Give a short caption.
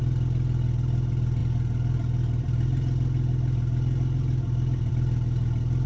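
Dodge Stealth twin-turbo V6 running through an exhaust cutout: it idles steadily.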